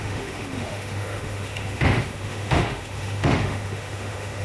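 Water churning and bubbling in supermarket live-fish tanks over a steady low pump hum, with three sudden loud splashes about two, two and three quarters, and three and a half seconds in.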